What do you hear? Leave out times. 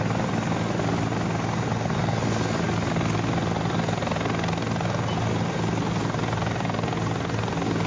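Helicopter running on the ground, with a steady rotor thrum over the engine's rush and a high turbine whine.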